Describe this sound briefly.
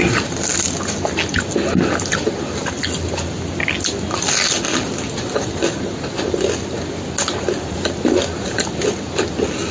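Close-up mouth sounds of a person biting and chewing fried murauri (radish-stuffed kachori) dipped in chutney. Many short sharp bites and chews.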